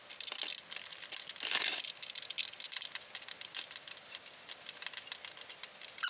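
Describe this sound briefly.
Crinkling, rustling and tearing of a vinyl shower pan liner being cut and handled, with scattered short clicks and taps from hand tools.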